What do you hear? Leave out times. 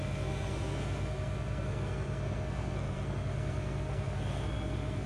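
Bucket truck's engine running steadily.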